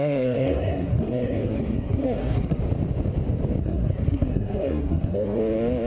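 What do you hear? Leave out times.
Motocross bike engine revving hard and easing off again and again as it is ridden through corners and straights, its pitch climbing and falling with the throttle and gear changes. A steady low wind rush is on the microphone under it.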